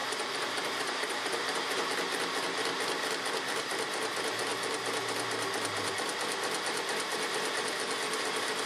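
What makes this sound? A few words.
lathe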